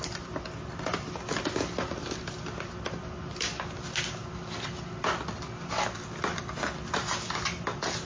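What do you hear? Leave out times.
Scissors cutting through a plastic blister pack, giving irregular sharp snips and crackles of the stiff plastic.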